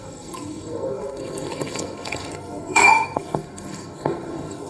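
Jowar flour and water being mixed by hand in a stainless-steel bowl: faint mixing sounds, with one sharp ringing clink against the steel bowl about three seconds in and a lighter tap a little after four seconds.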